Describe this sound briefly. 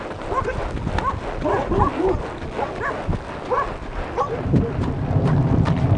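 Dogs barking and yipping at intervals, some way off.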